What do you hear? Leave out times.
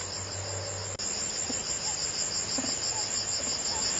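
Insects trilling steadily at a high pitch with a fine, rapid pulse.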